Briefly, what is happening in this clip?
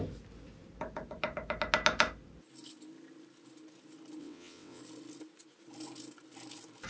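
A run of short, separate workshop handling sounds: rubbing, scraping and small knocks of hand work on wood and metal.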